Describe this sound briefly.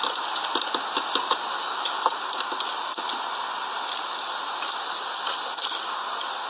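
Small birds pecking and scrabbling among sunflower seeds and husks on a feeder tray.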